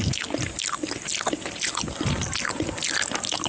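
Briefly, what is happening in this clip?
Close-miked wet chewing and lip smacking of soft rice vermicelli soaked in sweet coconut milk. There are many sharp smacks in quick succession, with a few heavier squishy mouthfuls.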